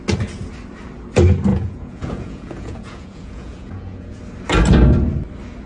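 Knocks and thuds from a GE top-loading washing machine being loaded with detergent pods and clothes: a few separate bumps, the loudest about a second in and about four and a half seconds in.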